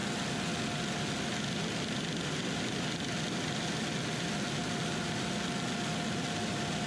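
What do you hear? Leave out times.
Steady, loud machine noise with a faint steady whine over it, unchanging throughout.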